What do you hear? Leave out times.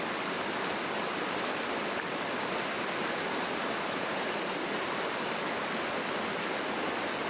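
Rainforest stream running steadily, a constant, unbroken rush of flowing water.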